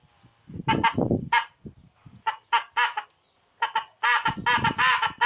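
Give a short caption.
Short-reed greylag goose call with an acrylic insert and Delrin barrel, blown by mouth to imitate greylag geese. It starts with short separate honks.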